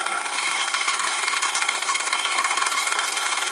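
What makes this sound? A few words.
milling machine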